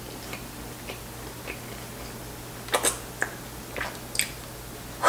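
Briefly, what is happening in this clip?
A person chewing a mouthful of soft, sauce-coated giant fusilli pasta, with short, soft clicks and wet smacks scattered throughout.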